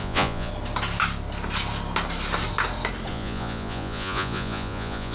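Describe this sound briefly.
Plastic spice shaker bottles being handled, opened and tapped over a frying pan: irregular sharp clicks and taps.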